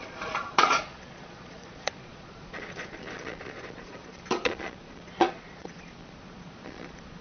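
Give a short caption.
Irregular sharp clicks and light clinks as food is peeled and cut against an upright metal blade and the pieces drop into a stainless steel bowl, with a soft rustle of handling in between.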